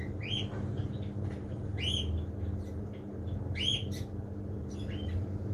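Birds chirping: a short rising call repeated about every two seconds, with fainter chirps between. Under them, the steady hum of the aquarium's air pump and power filters.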